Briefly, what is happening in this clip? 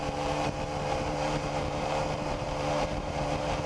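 Small sport motorcycle's engine running at a steady pitch while cruising, over a constant rush of noise.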